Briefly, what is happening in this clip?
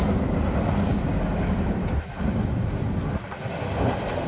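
Freight train approaching and passing close by, its car-transporter and covered wagons rumbling and clattering over the rails.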